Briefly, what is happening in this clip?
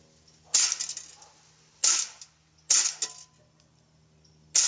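BB air pistol firing six single shots at uneven intervals, each a sharp crack with a short rattling tail. It is shooting copper-coated lead low-ricochet BBs into a pellet trap.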